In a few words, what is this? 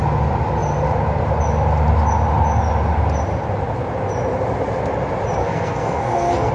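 ambient rumble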